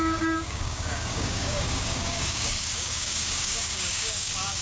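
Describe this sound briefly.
Heritage rail motor running along the track with a steady low rumble.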